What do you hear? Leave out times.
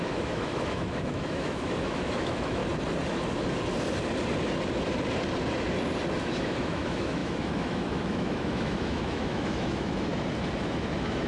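Freight cars of a long CSX mixed freight train rolling steadily past: a continuous rumble of steel wheels on the rails, with faint clicks over the rail joints.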